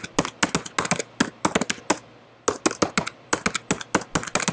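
Computer keyboard being typed on: quick, irregular key clicks, with a brief pause about halfway through, as a passphrase is typed in.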